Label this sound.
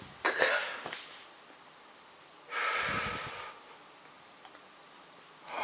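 breathing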